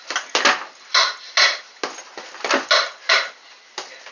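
Bare fists punching a hanging fabric hamper bag in a quick string of sharp slapping hits, about two a second, as in boxing combinations.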